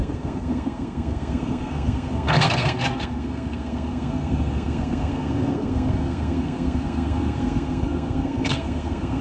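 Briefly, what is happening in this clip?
Caterpillar 305.5E2 CR mini excavator's diesel engine running steadily while it tracks and works its boom and bucket.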